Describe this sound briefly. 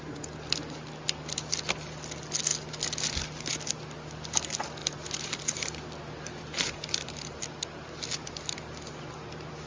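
Vinyl LP records in plastic sleeves being flipped through in a crate: repeated short scraping and crinkling of the sleeves rubbing against one another, over a steady low hum.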